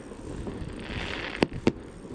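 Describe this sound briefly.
Distant fireworks bursting: about five sharp pops with two short spells of crackling, over a steady low rumble.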